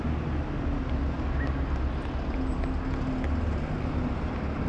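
Outdoor street ambience: a constant low rumble like traffic, with a steady hum coming in about halfway through and a few faint ticks.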